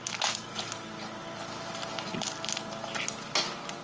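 Homemade slime, still slightly sticky, being stretched and squished by hand, giving irregular sticky pops and crackles; the loudest pop comes about half a second in.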